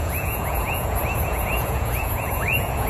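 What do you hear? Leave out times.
Night chorus of tropical frogs and insects.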